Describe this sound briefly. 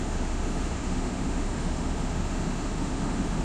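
A Mahindra jeep's engine running up close as the jeep comes slowly along the road.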